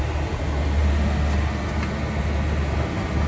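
Sailboat's Yanmar diesel auxiliary engine running steadily under way, a constant low drone, over a haze of wind and sea noise.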